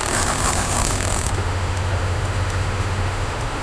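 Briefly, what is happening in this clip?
Steady rain falling on creek water.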